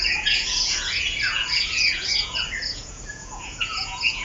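Birds chirping over an insect's even, rapid chirping of about three pulses a second, which pauses briefly about three seconds in.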